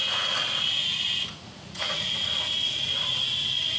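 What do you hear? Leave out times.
Small electric gear motors of a homemade remote-control forklift robot whining as it drives.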